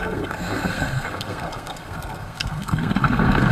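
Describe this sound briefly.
Scuba diver breathing through a regulator underwater.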